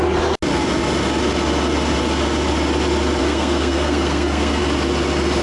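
A heavy engine running steadily, with a deep low hum that holds unchanged and breaks off for an instant less than half a second in.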